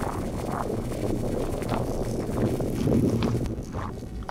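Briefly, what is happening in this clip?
Footsteps crunching irregularly on loose rocks and gravel, with a low rumble of wind on the microphone.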